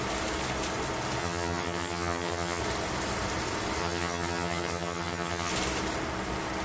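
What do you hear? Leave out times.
Slice of pork frying in a stainless steel pan: a steady sizzle.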